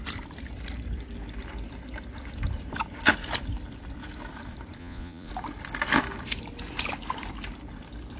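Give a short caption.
Hands splashing and stirring in shallow muddy water, with water trickling and dripping and scattered small clicks.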